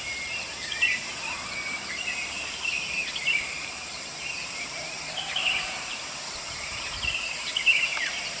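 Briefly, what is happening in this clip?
Night-time outdoor ambience: a steady high insect drone with many short, falling chirps from small animals calling.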